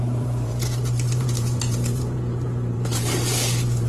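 Microwave oven running with a steady low hum, with a few light clicks and, about three seconds in, a short scraping rustle of a metal measuring cup scooping panko breadcrumbs.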